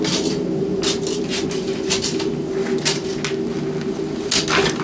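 Small handling and movement sounds of a person on a gritty, debris-strewn floor and against crumbling plaster: scattered light clicks and scuffs, one sharper about four seconds in, over a steady low hum.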